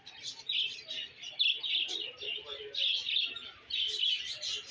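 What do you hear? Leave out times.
Dense, continuous chirping and twittering of caged birds.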